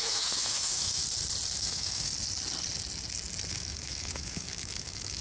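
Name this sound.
frying meat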